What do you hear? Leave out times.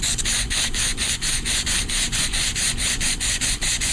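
Graphite pencil scratching rapidly back and forth across paper, laying down dense hatching.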